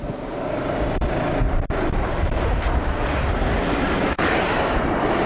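Ford Endeavour 3.2-litre five-cylinder diesel SUV accelerating hard over sand and passing close by. The engine and the rush of its tyres throwing sand get louder over the first second or two, then stay loud as it goes past.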